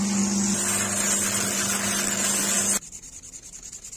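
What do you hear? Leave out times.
A sanding drum on an electric motor grinds against a knife's goat-horn handle as the handle is shaped, with the motor's steady hum underneath.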